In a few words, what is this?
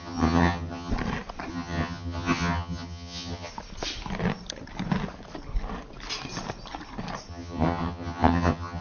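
horse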